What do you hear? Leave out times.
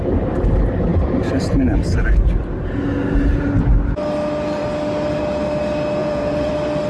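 Road noise inside a moving car's cabin, a loud low rumble.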